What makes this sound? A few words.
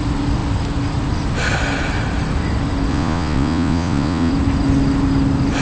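breathing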